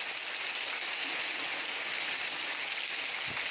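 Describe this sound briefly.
Steady rain.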